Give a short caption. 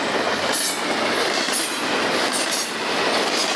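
CN intermodal freight train of double-stack well cars rolling past close by: a steady rush of steel wheels on rail, with a regular clickety-clack as the wheel sets cross rail joints.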